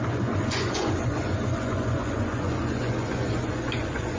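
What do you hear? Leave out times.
HYTB-150S automatic round-jar labeling machine running: a steady hum and running noise from its conveyor and drive.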